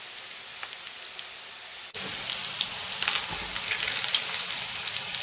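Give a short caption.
Cabbage patties frying in hot oil in a frying pan.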